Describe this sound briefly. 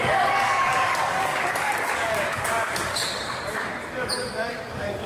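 Basketball game sounds in a gymnasium hall: a ball bouncing on the hardwood floor, with players and spectators calling out.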